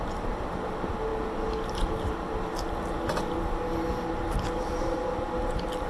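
A person chewing soft food (rice, cabbage and ham) close to the microphone, with faint wet mouth clicks scattered through it.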